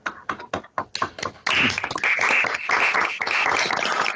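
Several people clapping over a video call. It starts as scattered separate claps and thickens into dense, steady applause about one and a half seconds in.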